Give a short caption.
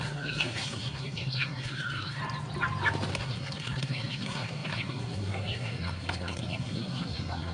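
Ducklings peeping over and over as they feed, many short high calls overlapping.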